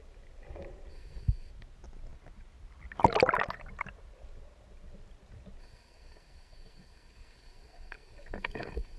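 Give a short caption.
Water sloshing and gurgling around a waterproof action camera held half in and half out of the water, with scattered sharp knocks and splashes.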